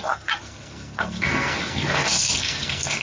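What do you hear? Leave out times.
Chopped green chilli, garlic and ginger sizzling in oil in a clay pot, with a spatula tapping and scraping against the pot.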